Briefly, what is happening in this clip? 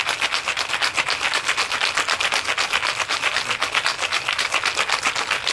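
Ice rattling hard inside a two-piece stainless steel cocktail shaker in a fast, even rhythm, a firm shake meant to chill the drink and break up soft dragon fruit cubes without muddling.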